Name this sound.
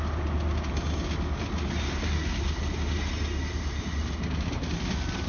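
diesel train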